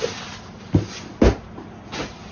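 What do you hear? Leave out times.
Bubble wrap rustling and crinkling as a glass vase is unwrapped from a cardboard box.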